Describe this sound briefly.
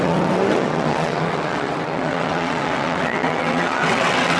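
Dirt-track stock car engines racing at full throttle, several cars together, their pitch rising and falling as they pass.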